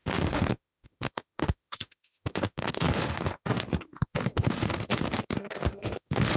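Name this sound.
scratching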